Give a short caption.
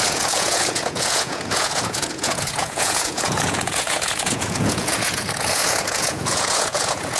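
Aluminium foil crinkling in irregular crackles as it is pressed and folded over a metal baking pan.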